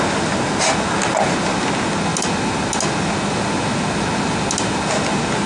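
Computer mouse button clicking three times, each click a quick double tick of press and release, about two and a half, three and almost four and a half seconds in, with a couple of soft knocks before them.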